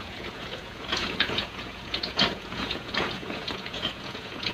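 Flour-battered tempeh deep-frying in oil in a wok: faint, irregular crackling and popping of the hot oil.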